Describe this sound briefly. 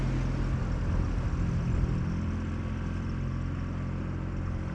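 Low rumble with a few knocks and clatters of gear in a small boat.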